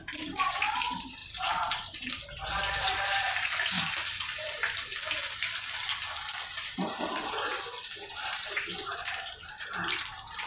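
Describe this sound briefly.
Mushroom pakodas deep-frying in hot oil in a kadai: a steady sizzling hiss with fine crackles.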